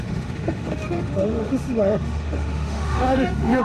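People talking over street traffic, with a low steady vehicle engine hum under the voices that grows stronger in the second half.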